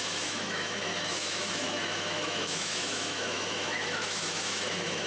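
Robot-held MIG welding arc crackling and hissing steadily as the torch runs a seam on sheet steel. A brighter hiss surges about every second and a half.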